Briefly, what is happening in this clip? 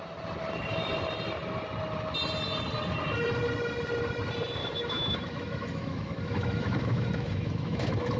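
Busy street traffic heard from a moving rickshaw.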